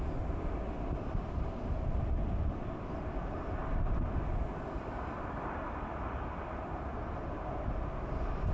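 Steady low outdoor rumble with no bird calls.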